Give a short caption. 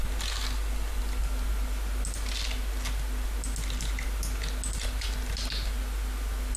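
Irregular clicks of a computer mouse and keyboard keys, with scroll-wheel ticks, over a steady low electrical hum.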